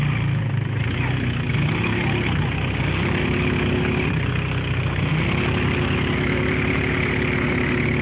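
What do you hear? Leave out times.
Single-cylinder ATV engines of a Yamaha Grizzly 350 and a Honda Rancher running under load in a tug-of-war pull.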